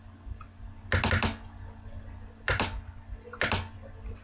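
Clicking at a computer: three short groups of two to four quick clicks, spaced about a second apart.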